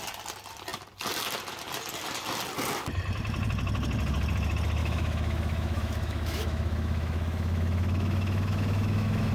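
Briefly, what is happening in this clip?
Plastic feed bags rustling and crinkling as they are handled in a plastic bin.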